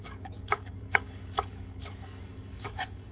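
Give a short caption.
Chef's knife chopping onion on a wooden cutting board.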